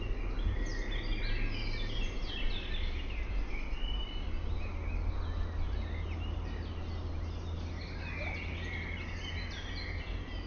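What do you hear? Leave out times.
Many birds chirping and twittering, short calls overlapping throughout, over a steady low rumble.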